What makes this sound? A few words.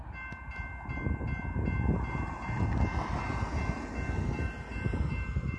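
crossing bell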